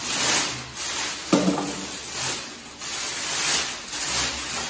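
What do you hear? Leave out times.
Clear plastic wrapping rustling and crinkling as it is pulled off a stainless steel double-bowl kitchen sink.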